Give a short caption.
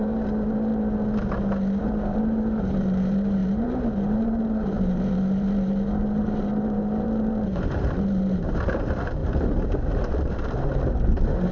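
Volvo 940 rally car's engine heard from inside the cabin, running hard and pulling through the gears on a gravel stage.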